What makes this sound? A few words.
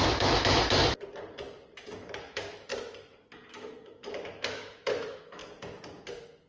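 hammer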